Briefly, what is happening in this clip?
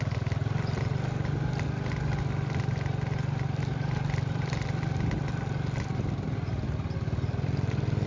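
Small motorcycle engines running at low speed along a rough dirt track, the bikes laden with sacks of harvested rice.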